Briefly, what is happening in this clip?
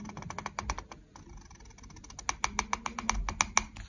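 Cut nib of a bamboo calligraphy pen (qalam) scratching over paper while it lays down inked strokes.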